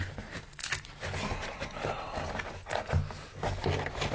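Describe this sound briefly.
Close-miked crinkling with a string of sharp clicks and crackles over a low hum, from food or its packaging being handled and eaten.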